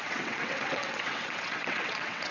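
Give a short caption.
Badminton rally: a few sharp smacks of racket strings striking the shuttlecock.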